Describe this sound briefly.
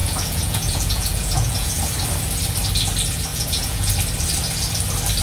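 Black-eyed peas frying in oil in a pot on the stove: a steady scatter of fine sizzling crackles over a low constant rumble.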